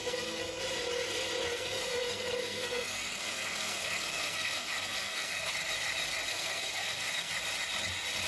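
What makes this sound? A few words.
hand blender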